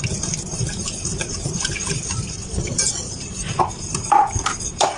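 Wire whisk stirring milk with dissolving gelatin in a stainless steel saucepan: a soft steady swishing with light scrapes. A few sharp clinks against the pan come in the second half, the loudest about four seconds in.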